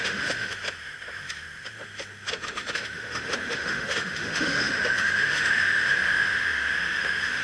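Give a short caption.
BMW R1200CL motorcycle's boxer-twin engine running while riding, with wind noise over the camera.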